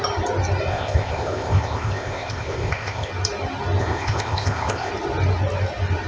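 Hands mixing raw chicken pieces in a marinade in a bowl: soft wet squishing with scattered faint clicks, over a low hum.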